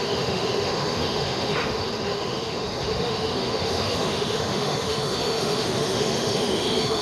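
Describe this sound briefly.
Large circular saw running and ripping long wooden boards.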